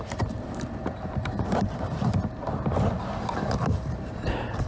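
Perforated plastic cabin air filter cover being handled and pushed into place, scattered light plastic clicks and knocks, with two sharper knocks about one and a half and three and a half seconds in.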